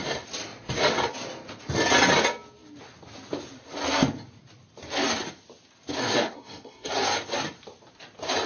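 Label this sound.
shovel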